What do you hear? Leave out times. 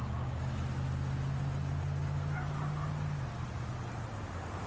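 Car engine idling with a steady low hum.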